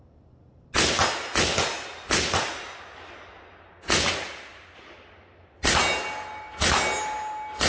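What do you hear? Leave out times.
Eight pistol shots fired at an irregular pace, each with a long echoing tail. A steady metallic ring lingers after several of the later shots, as from a hit steel target.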